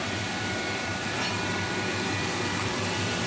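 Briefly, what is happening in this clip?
Steady roar of a restaurant wok station: gas burners and kitchen extraction fan running continuously, with a couple of faint light clinks of utensils.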